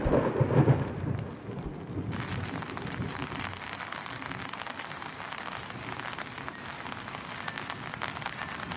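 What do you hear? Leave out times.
Rain falling steadily.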